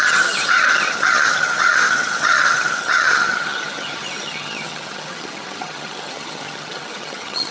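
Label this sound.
crow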